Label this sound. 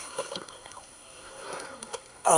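fish splash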